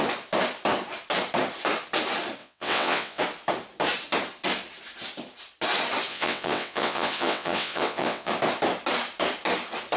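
Hockey stick blade knocking a puck back and forth on a concrete floor in quick stickhandling, about three to four clacks a second, with two short breaks. The clacks ring in a small room.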